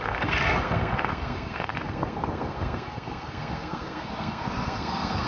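Wind buffeting the microphone on a moving two-wheeler, over the road and engine noise of passing traffic.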